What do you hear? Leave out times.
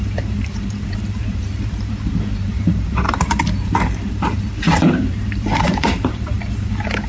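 Siberian husky chewing and crunching a raw carrot, with irregular bites and crunches at an uneven pace, some sharper and louder than others.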